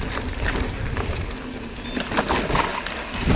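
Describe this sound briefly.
Mountain bike riding fast over a dirt singletrack: tyre rumble over rocks and roots, the bike rattling and clicking, and wind rushing on the microphone.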